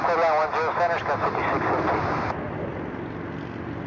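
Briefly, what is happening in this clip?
Jet airliner engine roar at very close range, loud enough to overload the recording.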